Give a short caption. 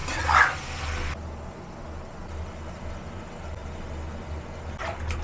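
A metal spatula stirs and scrapes duck pieces and ginger slices in a frying pan.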